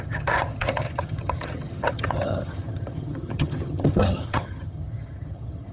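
Steel AK-pattern magazine being worked in the magazine well of a Zastava M92 PAP: a quick run of small metallic clicks, then a few heavier knocks about four seconds in.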